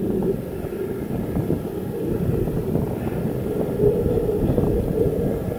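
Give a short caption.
Engine noise of a distant military jet on an airstrike run, a steady rumble.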